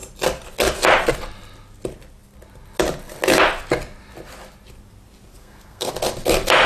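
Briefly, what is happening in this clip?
Chef's knife slicing an onion half into rough strips on a plastic cutting board, each stroke a crisp cut ending in a knock on the board.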